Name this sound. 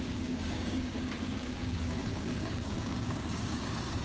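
bathtub tap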